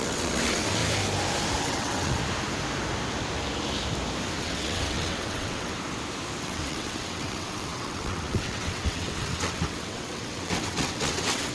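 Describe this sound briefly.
Steady wash of rain and road traffic on wet streets.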